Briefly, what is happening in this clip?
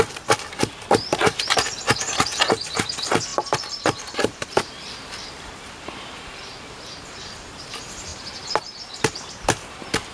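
Wooden pestle pounding ingredients in a stone mortar.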